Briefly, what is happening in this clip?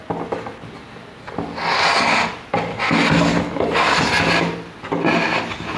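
Plastic casing of a small thermal receipt printer handled on a desk.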